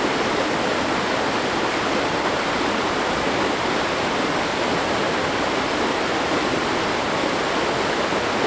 福興村, Ji'an Township - Farmland irrigation waterways
Farmland irrigation waterways, Streams of sound, Hot weather
Zoom H2n MS+XY
Ji-an Township, 花23鄉道